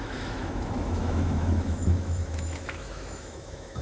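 Silicone spatula stirring a thick mayonnaise and herb mixture in a glass bowl: soft, wet scraping and squelching that grows a little louder in the middle and eases off toward the end, with a few faint ticks of the spatula against the glass.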